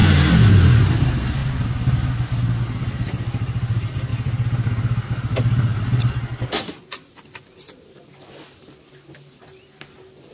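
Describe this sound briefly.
Motorcycle engine running at low speed, its pitch rising and falling with the throttle.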